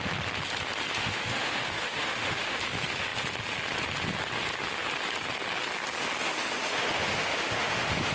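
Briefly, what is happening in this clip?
Heavy rain falling steadily, hissing on the ground and vegetation.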